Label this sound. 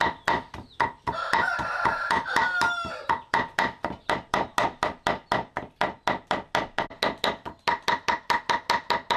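chopping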